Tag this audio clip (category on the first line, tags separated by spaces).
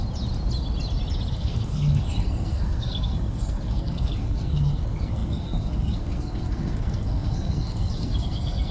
Soundscapes > Nature
ambience birds field recording nature